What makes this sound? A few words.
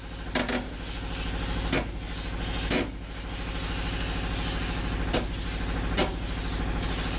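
motor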